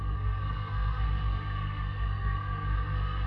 Karaliaus Mindaugo pr., Kaunas, Lithuania - Pedestrian bridge railing drone
Dual contact microphone recording of pedestrian bridge metal railing. Steady droning hum and resonating noises of cars passing below the bridge.
Kauno miesto savivaldybė, Kauno apskritis, Lietuva, March 2020